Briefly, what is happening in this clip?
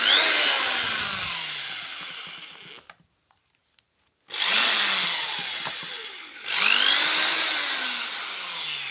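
AB-60PW electric hand drill's motor triggered in four short runs: each time it spins up sharply.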